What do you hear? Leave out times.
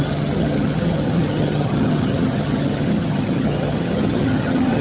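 Steady low hum and rumble.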